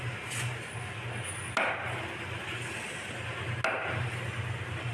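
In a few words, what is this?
cleaver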